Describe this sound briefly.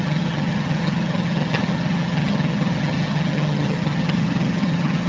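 A small engine running steadily at an even speed, with a low pulsing hum that does not change.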